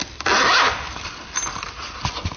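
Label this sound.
zipper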